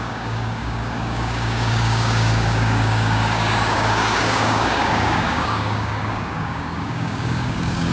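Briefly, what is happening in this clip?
A stream of motor vehicles, among them cars, a motorcycle and a van, driving past one after another. Each engine grows louder as it nears and fades away.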